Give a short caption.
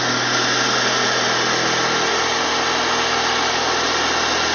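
Dual-action car polisher running steadily at one set speed, its pad working compound over car paint to cut out swirl marks: a constant motor whine with a thin high tone on top.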